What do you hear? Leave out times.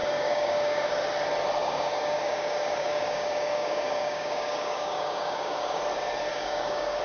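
Electric hair dryer running continuously: an even rushing blow of air with a steady motor whine, the loudness wavering a little.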